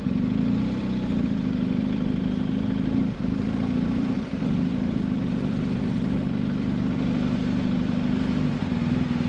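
Motorcycle engine running steadily at low road speed, with two brief dips in level about three and a half and four and a half seconds in.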